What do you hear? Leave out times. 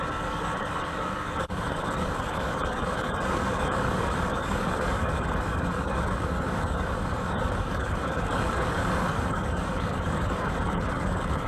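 A Honda SP125's single-cylinder engine running hard at about 100 km/h, mixed with a steady rush of wind on the camera microphone.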